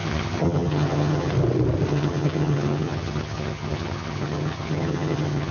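Heavy rain pouring onto open water in a thunderstorm. A deep rumble of thunder breaks in a little under half a second in and rolls on, swelling again later.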